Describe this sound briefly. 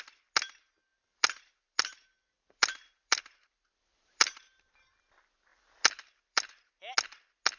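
9mm Walther PPQ pistol fired in quick strings at steel targets: about fifteen shots.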